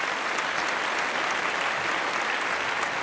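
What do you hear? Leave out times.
Recorded crowd applause.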